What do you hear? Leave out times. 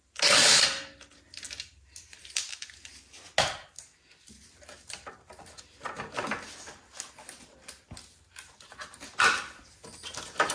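Hand tools and metal parts clicking, clinking and rattling as the carburetor mounting bolts are taken off a snowblower engine.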